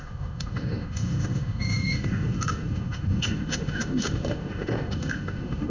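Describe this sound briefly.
Close-up mouth sounds of a man chewing rice and chicken eaten by hand.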